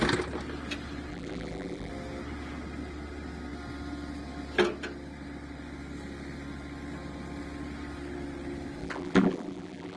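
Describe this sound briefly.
Hitachi ZX-30 mini excavator's diesel engine running steadily.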